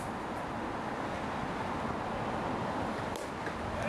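A bat hitting a pitched ball: one sharp crack a little over three seconds in, over a steady background hiss.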